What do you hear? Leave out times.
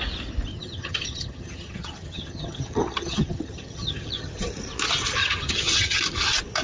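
Cooked rice scooped by hand from an aluminium bowl into a metal cooking pot: soft rustles, scattered clicks and light knocks of metal.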